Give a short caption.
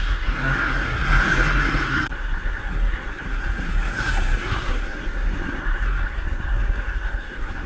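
A moving motorbike, heard from its own mounted camera: the engine runs under rushing wind noise on the microphone.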